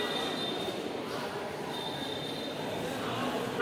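Vehicle horns honking over a steady hubbub of voices: one honk fades out about half a second in, and another starts just before the end.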